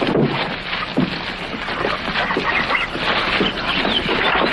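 Horses shifting and stamping in place: irregular hoof knocks, the loudest about half a second in, with creaking and faint squeaks.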